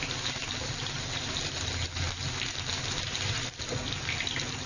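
Sea bream fillets sizzling steadily in olive oil in a frying pan with fresh thyme over low heat, the skin crisping. There is one sharp click about three and a half seconds in.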